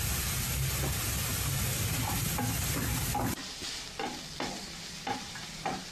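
Wooden spatula stirring and scraping grated gooseberries in a nonstick kadai over a faint sizzle. The spatula strokes come as soft knocks, about two a second, through the second half.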